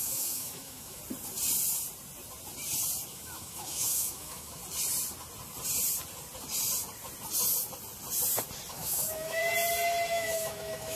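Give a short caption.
Miniature steam locomotive working a passenger train.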